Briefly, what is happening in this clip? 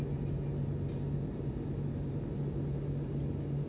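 Steady low drone of an airliner cabin in flight: jet engine and airflow noise heard from inside the passenger cabin, with a strong even hum.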